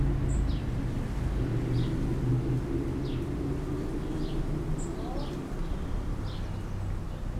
Perugia, Italia - bamboo wood
a small bamboo wood, wind, leaves, birds, traffic
Perugia, Italy, May 2014